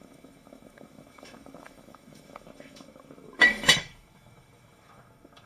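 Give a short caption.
Pumpkin and chickpea soup bubbling in an enamelled cast-iron pot, with a spatula stirring and tapping against the pot.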